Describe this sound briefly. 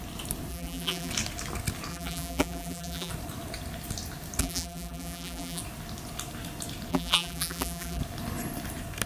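Three young kittens eating from ceramic bowls: irregular small clicks, smacks and chewing sounds as they lap and bite at their food.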